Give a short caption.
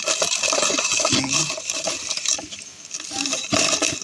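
Onion being chopped in a hand-operated plastic vegetable chopper: irregular crunching and crackling, with several sharp clicks.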